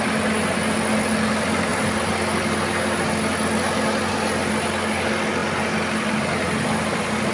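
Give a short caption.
An engine running steadily at a constant pitch, with no revving.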